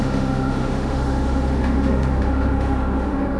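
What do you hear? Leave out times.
Steady low electrical-sounding hum of room tone.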